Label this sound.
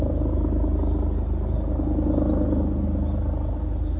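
mechanical hum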